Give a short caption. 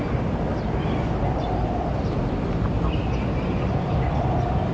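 Steady low background hum of an urban outdoor setting.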